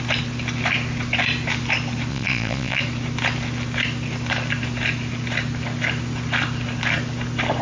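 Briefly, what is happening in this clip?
Close-miked eating of seafood boil: wet, irregular chewing clicks and bites, over a steady low hum.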